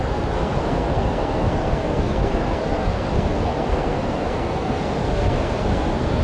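Steady rush of a flowing river's current around the wading angler, with wind buffeting the microphone.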